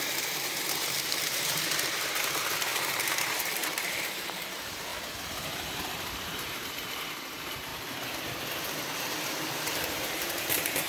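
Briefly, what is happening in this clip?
Several Lionel O-gauge model trains running at once on three-rail metal track, a steady rolling rumble of wheels and electric motors that swells and eases a little as the trains pass close by.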